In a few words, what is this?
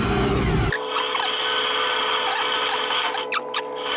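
cordless drill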